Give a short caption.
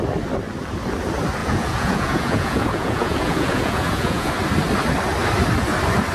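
Steady rushing of a large waterfall plunging down a granite cliff, heard from its brink. Gusts of the updraft wind that the falling water raises buffet the microphone.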